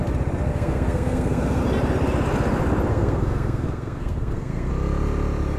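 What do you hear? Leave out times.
Motorcycle engine running while under way, with a dense low rumble of wind on the microphone.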